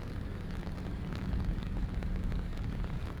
Ln., Sec., Anhe Rd., Da’an Dist., Taipei City - Walking in the rain
Thunder, Upcoming rain, traffic sound